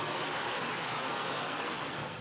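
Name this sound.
ambience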